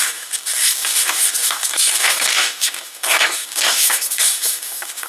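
A sheet of paper rustling and crackling as it is unfolded and handled, in short irregular bursts of crinkling, the loudest about two and three and a half seconds in.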